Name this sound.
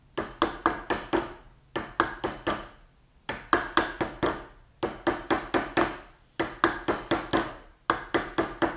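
hammer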